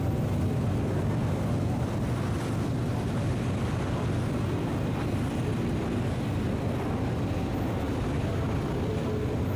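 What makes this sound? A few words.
train horn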